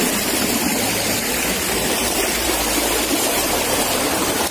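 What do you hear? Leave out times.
Steady rushing noise with no pitch, even in level throughout.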